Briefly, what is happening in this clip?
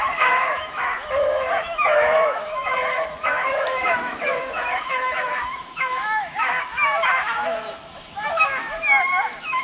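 A pack of beagles baying together in full cry, several dogs' voices overlapping continuously: hounds on a rabbit's scent, running the chase.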